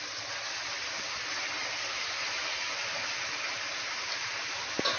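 Steady sizzling of hot oil in an aluminium kadhai as handfuls of chopped fenugreek leaves are dropped onto frying potatoes. A single knock near the end, then the sound cuts off abruptly.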